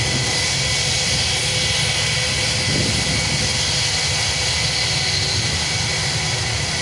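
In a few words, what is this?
jet engine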